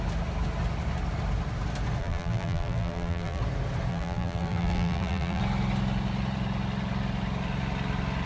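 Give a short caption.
Semi truck's diesel engine running steadily.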